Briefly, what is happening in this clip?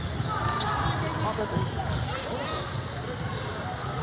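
Basketball being dribbled on a hardwood gym court amid live game play, with short high squeaks of sneakers and players and spectators calling out throughout.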